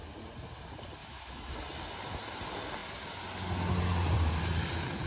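A Mini hatchback driving through a flooded ford, its bow wave making a steady rush of splashing water over the engine's low hum. The sound grows louder as the car comes closer, then cuts off suddenly near the end.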